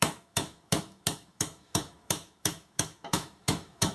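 Meat hammer pounding a chicken breast in a plastic food bag on a wooden chopping board to flatten it: a steady run of sharp thuds, about three a second.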